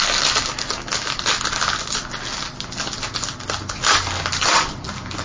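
Foil wrapper of a Panini Playoff football card pack crinkling as it is torn open by hand, with many small crackles and two sharper ones about four and a half seconds in.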